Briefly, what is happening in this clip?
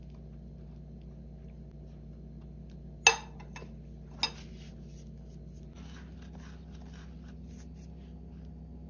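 Silicone spatula stirring batter-coated penne in a glass bowl: soft wet scraping and light taps against the glass.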